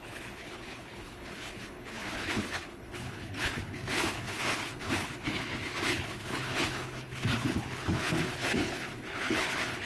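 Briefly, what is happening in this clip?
Thin plastic trash bag rustling and crinkling as it is shaken open and fitted into a small plastic trash can.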